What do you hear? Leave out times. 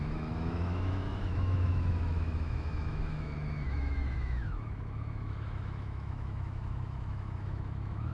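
Triumph Street Triple's three-cylinder engine pulling away at low speed.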